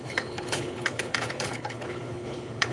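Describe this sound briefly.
Plastic and metal parts of an HP OfficeJet Enterprise Color X585 printer clicking and knocking as they are handled and fitted by hand, scattered irregular taps over a steady low rumble.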